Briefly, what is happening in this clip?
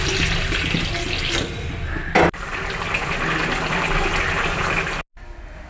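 Banana flower curry sizzling and bubbling in a hot pan, heard in a few short cuts, each hiss starting loud and fading away.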